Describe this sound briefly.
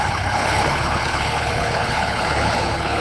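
Kubota M9540 tractor's four-cylinder turbo diesel running as the tractor drives and turns, the engine note swelling and easing.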